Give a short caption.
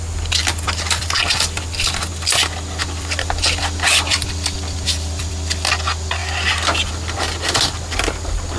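Irregular clicks, scrapes and rustles of hands fitting a fabric sunshade, with bungee cords being fed through and hooked around a Jeep's roof frame.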